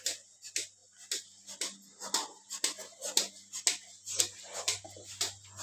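Milking machine on a buffalo: the pulsator clicking and hissing in an even rhythm, about twice a second, with a low steady machine hum coming in about four seconds in.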